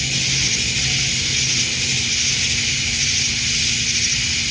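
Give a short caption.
Night chorus of cicadas and other insects.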